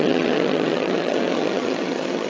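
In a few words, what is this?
surf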